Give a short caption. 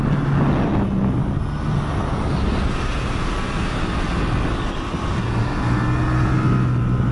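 Yamaha R7's 689 cc parallel-twin engine running hard on track, its pitch repeatedly rising and falling as the revs climb and drop.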